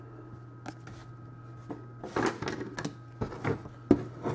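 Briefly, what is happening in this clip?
Cardboard football trading cards being flipped through and shuffled by hand.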